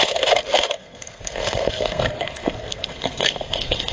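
Rustling and crackling of a player moving through long grass, with small clicks from gear, after several loud sharp sounds in the first second.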